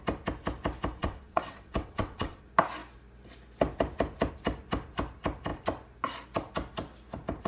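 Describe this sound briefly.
Chef's knife chopping fresh parsley on a wooden cutting board.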